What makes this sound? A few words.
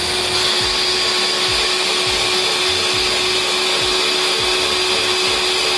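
blender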